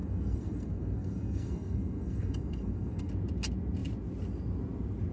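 Truck engine idling, a steady low rumble heard from inside the parked cab, with a few light clicks around the middle.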